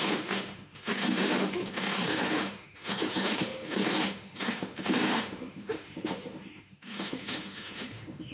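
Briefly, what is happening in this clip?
Metal spoon scraping and scooping the flesh out of a halved watermelon rind, an irregular run of scraping strokes with short pauses.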